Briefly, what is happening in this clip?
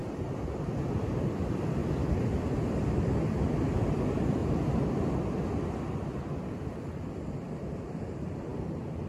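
Ocean surf.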